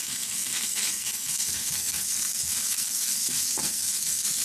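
Rice and scrambled egg sizzling in a hot skillet while a spatula stirs and breaks it up, with frequent irregular soft knocks and scrapes of the spatula against the pan.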